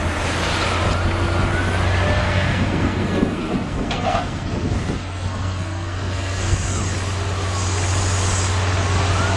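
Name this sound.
wheel loader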